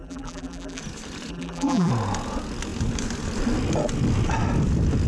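Mountain bike riding fast down a dirt trail: tyre rumble and wind on the microphone, getting louder from about three seconds in, with scattered sharp clicks and rattles from the bike. About one and a half seconds in, a short tone drops steeply in pitch and is the loudest sound.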